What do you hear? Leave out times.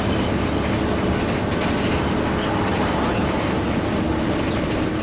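Ride inside a moving vehicle.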